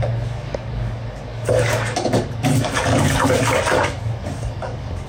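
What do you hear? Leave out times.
Water sloshing in a plastic basin as a hand swishes washing detergent through it, with a few sharp knocks of a plastic detergent tub and its lid being handled.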